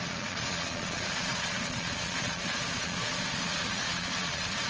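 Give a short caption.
Seppi M. WBS flail mulcher working, driven by its tractor's engine.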